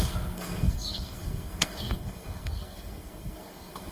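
Footsteps on a concrete walkway, an uneven series of sharp clicks about every half second, over low rumble from the handheld camcorder.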